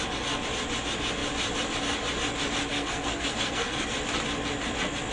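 Paper towel wiped back and forth over the Cinder grill's cooking plate: faint, quick rubbing strokes.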